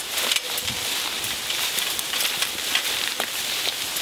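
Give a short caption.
Steady rustling and crackling of footsteps swishing through tall grass and brush, with many small clicks and knocks from a metal ladder stand being carried along.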